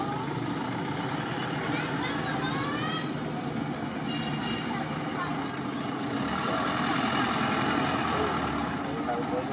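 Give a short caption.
Outdoor roadside ambience: steady road-traffic noise.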